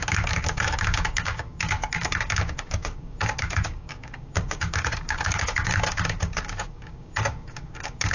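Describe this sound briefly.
Typing on a 1986 Apple Desktop Bus Keyboard (658-4081).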